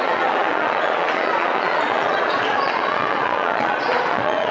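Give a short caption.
Live game sound in a high school gym: indistinct crowd and player voices echoing in the hall, with a basketball bouncing on the hardwood floor.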